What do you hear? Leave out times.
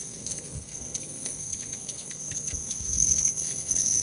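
Steady high-pitched chirring of an insect chorus on a summer evening, swelling and fading a little, with a few faint low bumps.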